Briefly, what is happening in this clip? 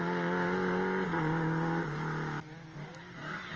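Lada rally cars' four-cylinder engines revving hard, one car after another, the pitch climbing and dropping again and again as they lift off and accelerate through a tight slalom. Tyres scrub and skid under the sideways driving.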